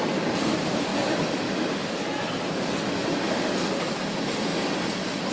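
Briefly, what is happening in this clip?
Freight train cars rolling steadily over a trestle bridge, a continuous rumble with the clack of wheels on rail joints.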